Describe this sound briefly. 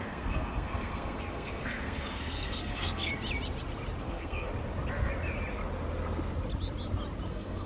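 Small birds chirping in quick runs of short, high calls over a low steady rumble.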